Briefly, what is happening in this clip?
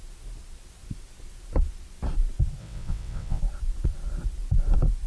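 Irregular soft low thumps and knocks.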